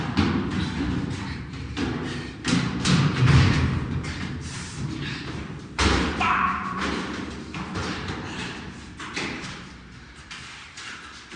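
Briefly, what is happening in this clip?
Repeated thumps and scuffling of two people grappling and stumbling, with footsteps on metal stairs.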